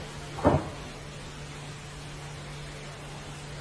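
A single short thump under a second in, over a steady low hum and hiss.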